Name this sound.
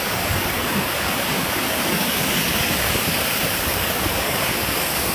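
lock overflow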